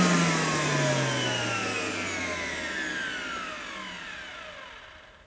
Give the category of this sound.
Sound effects > Objects / House appliances